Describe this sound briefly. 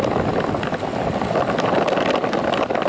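Steady rushing wind over the microphone and road noise from a bicycle riding along town streets, with scattered small clicks and rattles.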